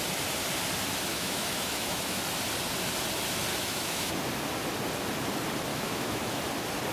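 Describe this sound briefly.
Stockghyll Force waterfall rushing: a loud, steady noise of falling water.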